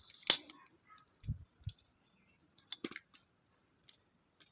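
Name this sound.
phone clamp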